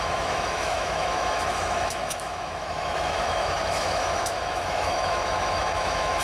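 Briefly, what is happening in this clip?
Two Conrail diesel locomotives heading a coal train passing slowly.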